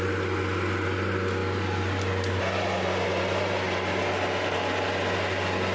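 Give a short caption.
Bobcat 773 skid-steer loader's diesel engine running steadily at working revs as the machine drives and pushes brush.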